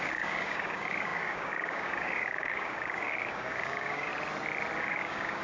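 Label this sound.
frog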